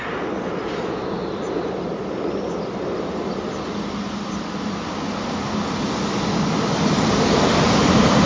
Via Gentile da Fabriano, Fano PU, Italia - Paesaggio sonoro con treno
La registrazione è stata realizzata con un registratore digitale Tascam DR-5 posizionato sopra il muro di cinta del centro storico di Fano davanti alla Rocca Malatestiana
Marche, Italia, May 2022